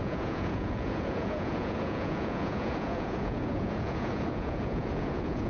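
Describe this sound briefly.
KTM RC 200's single-cylinder engine running on the move, its pitch rising slowly as it gathers speed, under heavy wind noise on the microphone.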